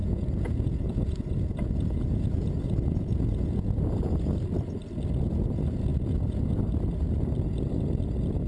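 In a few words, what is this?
wind noise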